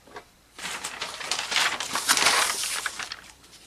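Large paper pattern sheets rustling and crinkling as they are handled and laid flat over rayon fabric. The rustle starts about a second in, is loudest midway and dies down near the end.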